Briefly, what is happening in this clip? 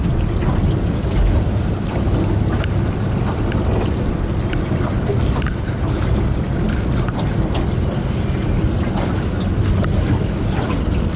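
Steady wind noise on the microphone over water lapping at a small boat. A few sharp clicks of pliers working the lure's treble hooks.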